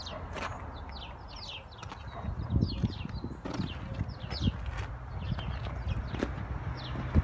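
Small birds chirping in quick, short falling notes throughout, over a faint low background rumble, with a few soft footsteps on tarmac.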